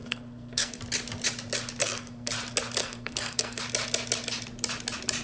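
Plastic trigger spray bottle pumped rapidly, a quick series of short spritzes, about two or three a second, spraying water.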